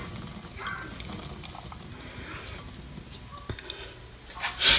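Mostly near silence, with faint handling sounds as canned corn slides out of a plastic bowl into a glass mixing bowl. A short scraping knock near the end as the upturned plastic bowl is tapped empty.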